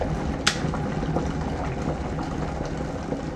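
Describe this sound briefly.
GOURMETMAXX glass electric kettle at a rolling boil, the water bubbling steadily.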